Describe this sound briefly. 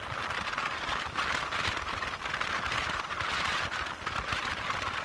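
Steady rush of wind and road noise from a moving motorcycle, with a low rumble underneath.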